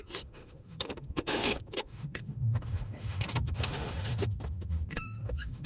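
Loose steel skid-plate bolts and hand tools clinking and rattling against the metal skid plate under a Hummer H3, with a scattering of sharp knocks at irregular intervals.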